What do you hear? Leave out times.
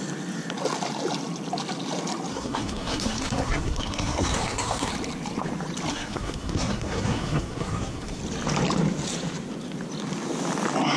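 A hooked bass splashing and thrashing at the surface as it is reeled in to the bank and landed, with knocks and rustling of handling close to the microphone.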